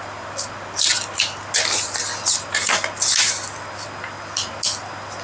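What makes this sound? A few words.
fabric handling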